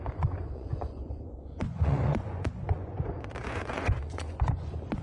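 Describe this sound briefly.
Fireworks display.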